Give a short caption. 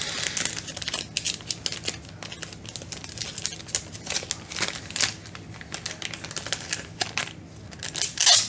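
Trading-card pack wrappers being torn open and crinkled, and cards being handled.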